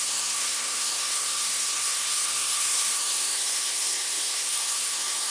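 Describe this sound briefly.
Handheld EnviroShield electrostatic disinfectant sprayer running: a steady hiss of spraying mist over a steady, high motor whine.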